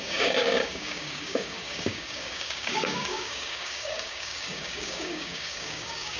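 Sliced serrano chiles, onion and garlic frying in butter in a stainless steel saucepan, sizzling steadily. A short low pitched sound comes about half a second in, and there are a few sharp clicks of the metal spoon against the pan, the loudest about three seconds in.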